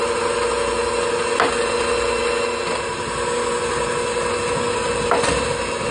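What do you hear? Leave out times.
Electric hand mixer running steadily, its beaters working peanut butter, butter and powdered sugar in a glass bowl.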